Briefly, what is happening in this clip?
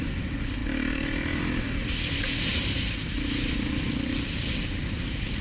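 Honda TRX400EX quad's single-cylinder four-stroke engine running under throttle while riding, the revs rising and falling.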